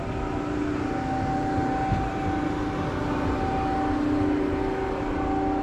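Tivoli Orbiter spinning ride's drive machinery running with a steady two-tone whine as the ride spins, over a rumble of wind buffeting the microphone.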